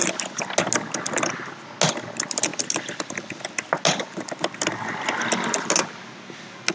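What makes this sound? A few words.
keyboard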